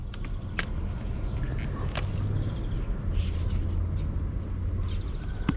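Sweet pepper plants being harvested by hand: a few sharp snaps as fruit stems break and the plant is handled, over a low steady rumble.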